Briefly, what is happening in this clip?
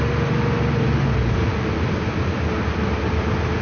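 Cabin noise of a Solaris Urbino 12 IV city bus under way on a wet road: steady drivetrain rumble with a constant whine, and tyre hiss.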